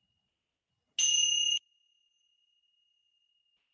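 A single bright, high, bell-like chime about a second in, lasting about half a second and cutting off abruptly, with only a faint trace of its ring after.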